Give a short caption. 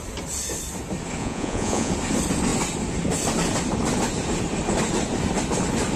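Moving passenger train heard from inside the coach.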